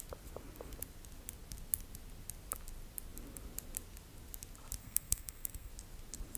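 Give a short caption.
Close-miked ASMR mouth sounds.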